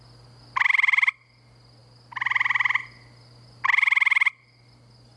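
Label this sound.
frog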